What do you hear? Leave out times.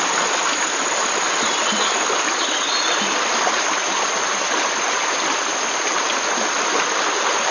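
Swollen, fast-flowing floodwater of a river rushing past the bank in a steady, even rush, with a thin steady high tone above it.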